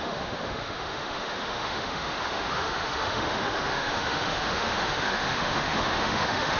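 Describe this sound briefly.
Rushing wind from airflow over a radio-controlled Valenta Salto H101 glider's wing, heard at its onboard camera in gliding flight.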